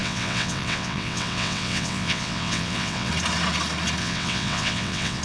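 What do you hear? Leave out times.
A horse-drawn hay loader clattering steadily as it lifts hay onto the wagon. A steady low engine hum, like an idling motor, runs underneath.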